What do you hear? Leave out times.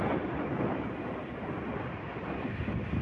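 Wind buffeting the microphone on a moving motorbike, with the steady engine and road noise of the ride underneath.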